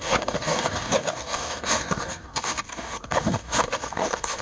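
A stiff diamond-painting canvas with its plastic cover sheet being rolled by hand around a tube, crinkling and scraping in irregular rustles and clicks.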